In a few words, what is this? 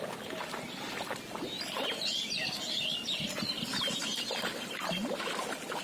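poultry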